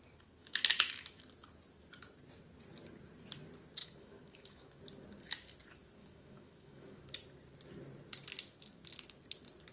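Close-miked chewing and biting of snow crab meat, with scattered sharp clicks and crackles, the loudest cluster about half a second in, as the crab shell is worked open by hand.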